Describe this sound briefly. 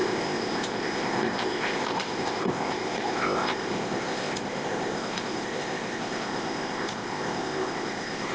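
Vacuum cleaner running steadily, its nozzle rubbed along a cat's fur. Scattered short clicks and scrapes sound over the steady hum.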